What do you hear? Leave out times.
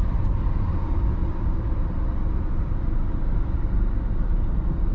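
Car driving through city traffic: steady low rumble of engine and road noise.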